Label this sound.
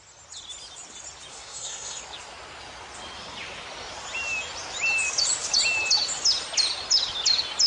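songbird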